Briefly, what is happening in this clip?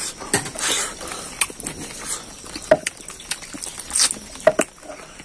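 Close-up eating sounds from a person eating pork leg and rice by hand: chewing and lip smacks with sharp, irregular clicks.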